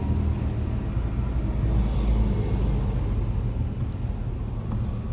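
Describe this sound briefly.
Car engine and road noise from inside a moving car, a steady low rumble with a few short rising swells.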